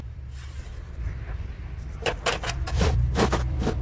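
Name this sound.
motor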